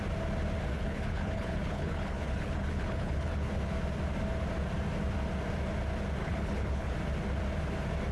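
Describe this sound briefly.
Engine room of a container ship with its Hyundai main diesel engine running: a loud, steady, unbroken drone with a steady whine on top.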